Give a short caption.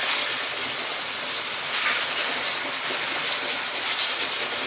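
Corded electric dog clipper running steadily as it shaves through a Husky's thick coat, a continuous hissing buzz.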